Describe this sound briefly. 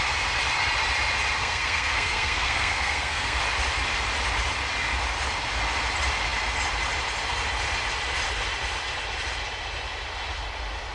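Freight train hauled by an EH500 electric locomotive rolling past, a long string of container flat wagons going by with a steady rumble and wheel clatter on the rails.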